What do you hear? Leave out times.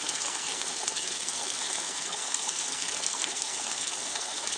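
Steady trickling and splashing of water running down the rock face of a paludarium's artificial waterfall into the pool below.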